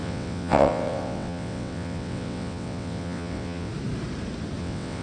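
A skateboard is dropped onto a concrete floor. It lands with one sharp clack about a second in, which echoes briefly. A steady hiss of background noise fills the rest.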